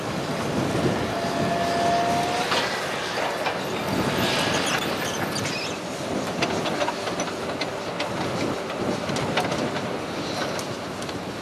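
A hydraulic excavator running, with sharp clanks and knocks of its bucket against rocks and timber, mostly in the middle, over a steady wash of surf and wind.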